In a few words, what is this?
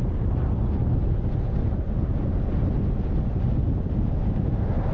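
wind noise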